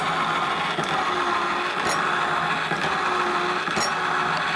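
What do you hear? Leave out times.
Homemade power hacksaw, driven by a crank off a washing-machine motor's pulley, sawing through a thick metal disc: the motor runs steadily while the blade's sawing strokes repeat in an even rhythm.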